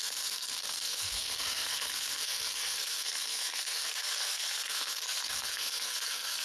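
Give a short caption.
Pieces of pork backbone sizzling in hot oil in a frying pan as they are laid in, a steady hiss with a few knocks.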